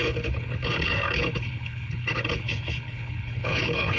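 Scraping and rustling of paper craft materials being handled on a table, in three short stretches.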